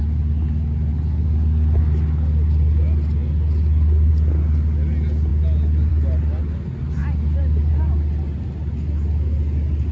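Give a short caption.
A steady low engine hum runs throughout, with faint voices of people in the background.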